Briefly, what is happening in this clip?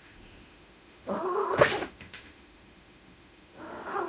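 Spayed female domestic cat meowing in three drawn-out, rough calls.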